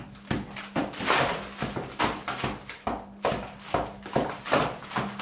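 Hand hammer chipping at a wall: irregular sharp blows, about two or three a second, knocking out plaster and rubble.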